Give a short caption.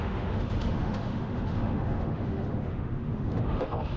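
Steady, heavy wind rumble on the microphone over choppy water.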